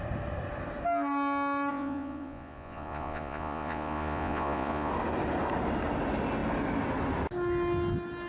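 A WAP-7 electric locomotive's horn blows one long blast of about a second and a half, then the express runs through at speed with a loud rushing rumble and a few sharp clicks from the rails. Near the end the sound changes abruptly and another electric locomotive's horn sounds, held for over a second.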